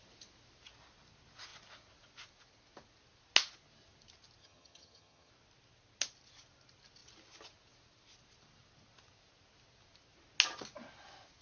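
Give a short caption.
Plastic zip ties being worked and pulled tight around a foam float on a fiberglass pole: scattered faint ticks and rustles.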